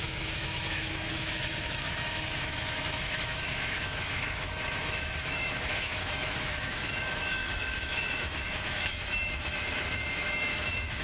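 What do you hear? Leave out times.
Long freight train passing close by at a level crossing.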